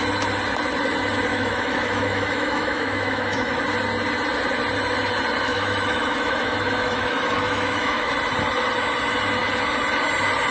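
Ribbon mixer running: a steady machine hum with a low throb about once a second. There is one sharp click about half a second in.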